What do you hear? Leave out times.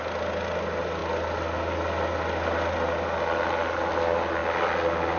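Helicopter lifting off and climbing, its rotor and engine running steadily throughout.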